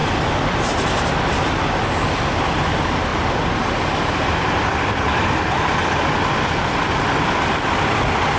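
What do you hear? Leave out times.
Heavy diesel tractor-trailers and tankers driving past close by, one after another, in a loud, steady din of engines and tyres on the road.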